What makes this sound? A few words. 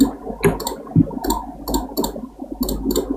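computer mouse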